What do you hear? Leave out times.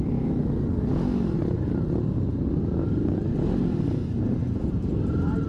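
Motorcycle engines running at low speed as a group rolls off together, a steady low rumble heard through a helmet-mounted microphone, with muffled talk over it.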